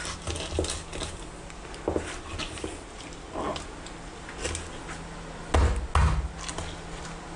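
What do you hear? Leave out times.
Kitchen knife cutting and scraping along the spiny edge of a John Dory on a plastic cutting board.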